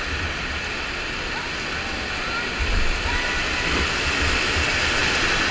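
Whitewater rapids rushing and splashing around an inflatable kayak as it is paddled through them, with a louder splash about three seconds in.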